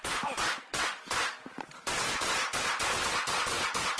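Rapid volley of police handgun fire from two officers: a string of separate, quick shots in the first second and a half, then a dense run of closely spaced shots for nearly two seconds, picked up close on an officer's body camera.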